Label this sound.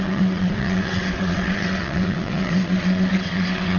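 engine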